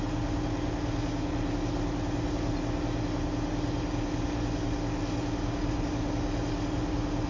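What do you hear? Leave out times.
Heavy diesel engine running steadily.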